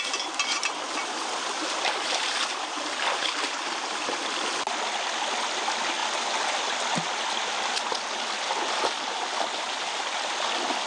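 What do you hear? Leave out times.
Shallow rocky stream running steadily.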